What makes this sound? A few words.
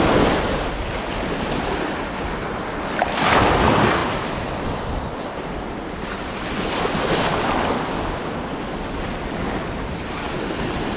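surf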